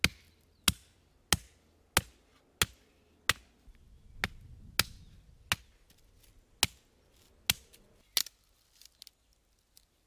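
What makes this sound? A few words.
stone on wood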